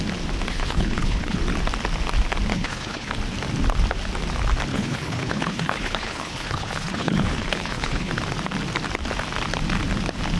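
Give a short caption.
Steady rain pattering, many fine drops merging into a continuous hiss, with an uneven low rumble underneath that swells briefly now and then.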